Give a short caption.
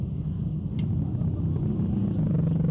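Flat rice noodles stir-frying in a carbon-steel wok: sizzling and a metal spatula scraping and tossing, over a steady low rumble.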